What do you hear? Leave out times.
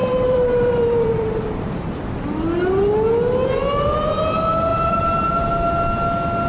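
Outdoor tornado warning siren wailing over a steady low rush.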